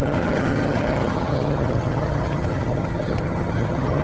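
Suzuki DR650's single-cylinder four-stroke engine pulling away, rising in pitch for about the first second, then running steadily under way with wind and road noise.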